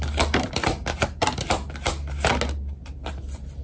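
A tarot deck being shuffled by hand: a quick, irregular run of card snaps and clicks that thins out about three seconds in.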